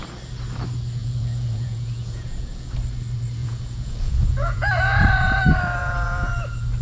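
A rooster crows once, a call of about two seconds starting about four seconds in, over the low steady hum of the idling backhoe engine.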